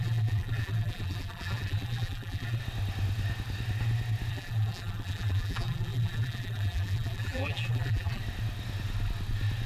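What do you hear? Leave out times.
A steady low hum runs throughout, with a few faint knocks as an athlete works through burpees on rubber gym flooring.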